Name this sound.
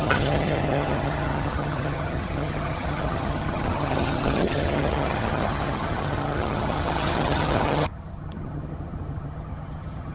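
truck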